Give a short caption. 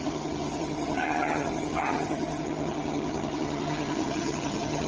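An engine idling with a steady hum, heard as workshop background.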